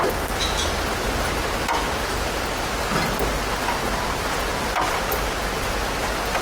from/behind window, Mladinska, Maribor, Slovenia - raindrops onto porcelain cups, plates, shelf ...